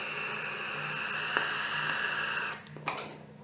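A long draw on a vape through a top-airflow Intake Dual rebuildable tank atomiser: a steady hiss of air pulled through the tank for almost three seconds, stopping abruptly. A short breath and a quieter exhale of vapour follow.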